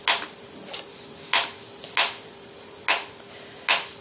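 Kitchen knife slicing through crab sticks and striking a wooden cutting board: five sharp knocks at uneven intervals, a little under a second apart.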